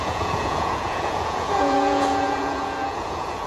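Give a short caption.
A diesel-hauled passenger train passing at speed.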